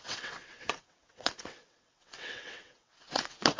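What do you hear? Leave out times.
Footsteps crunching and rustling through thick dry fallen leaves, an uneven bursty rhythm with a few sharp clicks among the steps.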